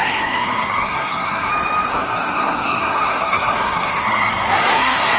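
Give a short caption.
Fire engine siren sounding a slow wail.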